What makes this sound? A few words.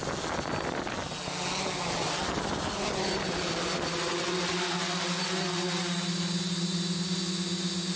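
drone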